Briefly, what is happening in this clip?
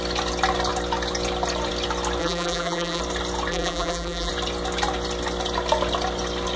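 Water trickling and splashing steadily in an aquarium, with faint scattered drips, over a constant low hum.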